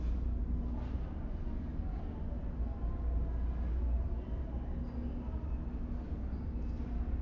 Got into Walmart from the parking and walked around inside.
I made this recording on july 15th, 2022, at 12:59 p.m.
I used a Tascam DR-05X with its built-in microphones and a Tascam WS-11 windshield.
Original Recording:
Type: Stereo
Entrando a Walmart desde el estacionamiento y caminando adentro.
Esta grabación la hice el 15 de julio 2022 a las 12:59 horas.
Guanajuato, México